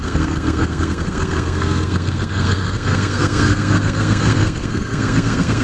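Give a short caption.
Honda CG 150 Fan single-cylinder four-stroke engine running on the road, its pitch rising and falling several times with throttle and gear changes, under a steady rush of wind noise.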